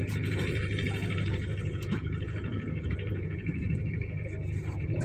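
Steady low hum of the ship's machinery running, with a few faint ticks over it. The sound drops out briefly near the end.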